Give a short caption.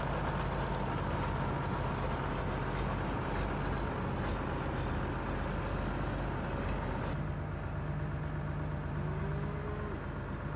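County four-wheel-drive tractor's diesel engine running at low revs while the tractor manoeuvres, growing fainter in steps as it moves off.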